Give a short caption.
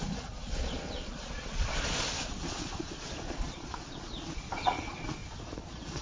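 Zebu cow chewing and tearing fresh green grass, with many short, crisp crunches.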